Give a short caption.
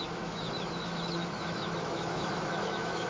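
Engine and road noise of a vehicle driving on a highway, heard from inside the cabin, with a rapid series of short, high, falling chirps over the first two-thirds.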